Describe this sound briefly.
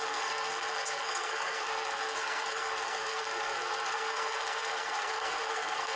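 Cine film projector running: a steady mechanical whirr with a constant hum, unchanging throughout.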